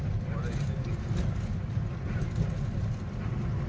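Truck engine running under way, with road noise: a steady low rumble.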